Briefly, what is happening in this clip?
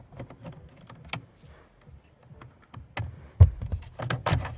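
Irregular small clicks, taps and rattles of hand tools and plastic car-interior parts being handled.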